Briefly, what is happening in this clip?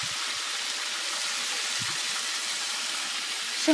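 Sliced mushrooms, green chillies and coriander leaves sizzling steadily in hot olive oil in a frying pan while being stirred with a wooden spatula.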